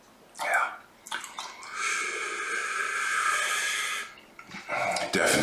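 A man's long breathy exhale through the mouth, lasting about two seconds, as he tastes a peated whisky. Short mouth and breath noises come before it, and a louder breathy sound comes near the end.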